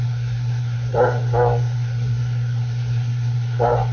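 A dog barking faintly three times, two quick barks about a second in and one near the end, over a steady low hum.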